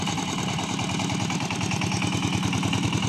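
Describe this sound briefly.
Zubr walk-behind tractor's engine running steadily under load as it pulls a potato digger through the soil, not straining.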